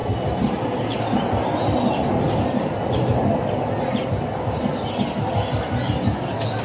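Small birds chirping again and again over a steady low rumbling noise.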